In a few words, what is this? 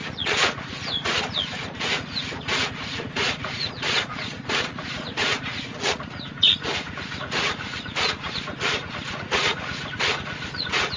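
shaving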